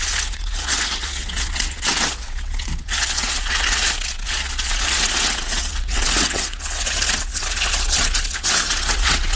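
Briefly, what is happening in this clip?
Plastic courier mailer bag and its inner wrapping crinkling and rustling as they are pulled open by hand, with sharp plastic snaps now and then.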